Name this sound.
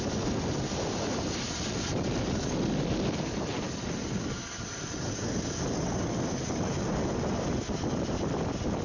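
steam locomotive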